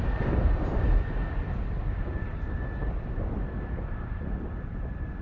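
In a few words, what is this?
rumble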